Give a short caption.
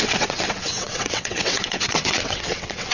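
Packaging being handled and opened: irregular crinkling, rustling and small crackles of paper and plastic wrapping.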